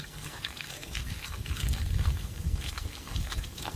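Hands squishing and swirling raw chicken pieces in a steel bowl of water as the meat is washed, with scattered wet squelches and small splashes over a low rumble.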